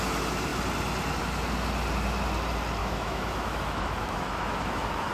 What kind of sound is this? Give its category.
Soundscapes > Urban